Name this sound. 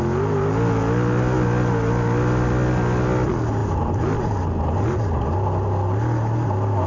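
race car engine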